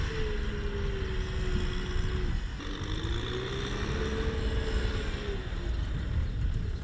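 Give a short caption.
Kubota M6040SU tractor's four-cylinder diesel engine pulling a loaded trailer of rice sacks through a soft field. Its pitch rises and falls several times.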